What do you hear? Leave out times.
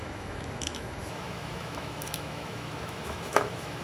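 Light clicks and taps of 3D-printed plastic parts being handled and fitted together, with a few sharper clicks.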